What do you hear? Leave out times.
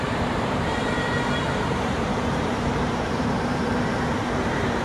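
Metro train carriage heard from inside: a steady running rumble with a constant low hum.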